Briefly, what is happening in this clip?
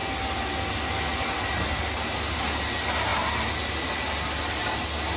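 A 1999 Rollomatic 600x CNC tool and cutter grinder running in its enclosure: a steady low machine hum with a hiss of coolant that swells and fades now and then.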